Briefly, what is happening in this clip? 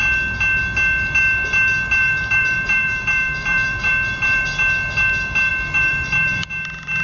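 Low rumble of an approaching CSX GE ES44AH diesel locomotive.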